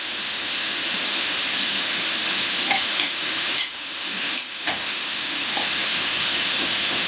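Chopped onion sizzling steadily in sunflower oil in a frying pan, with a few light clinks of utensils.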